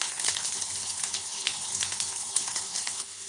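Split almonds frying in a little oil in a non-stick pan, sizzling with many sharp crackles as they toast toward golden brown. The crackling drops off and the sizzle turns quieter about two and a half seconds in.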